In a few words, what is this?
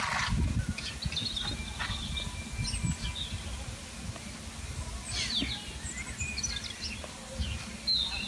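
horse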